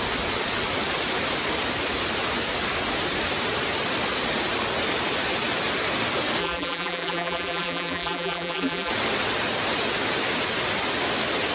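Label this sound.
rain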